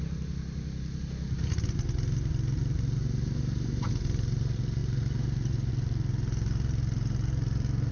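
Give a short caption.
Two-stage snowblower's engine running steadily under load while the auger and impeller throw snow out of the chute.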